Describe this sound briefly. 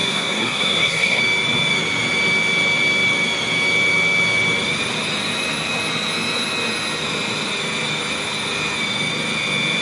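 Small electric food processor running steadily with a high whine as it chops a crumbly mixture.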